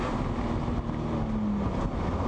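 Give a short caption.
Spec E30 BMW race car's straight-six engine at racing speed, heard from inside the cabin. Its note climbs steadily, drops and climbs again several times as the car accelerates, shifts and slows for corners, over constant road and wind noise.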